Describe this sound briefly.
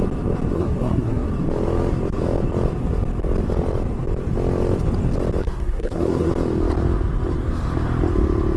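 Honda CRF70 pit bike's small four-stroke single-cylinder engine running under throttle while the bike is ridden in a wheelie.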